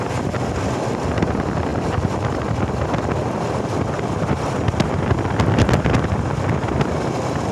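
A motorcycle riding along a road, with wind rushing and buffeting over the microphone on top of the engine running. The gusts are strongest about five to six seconds in.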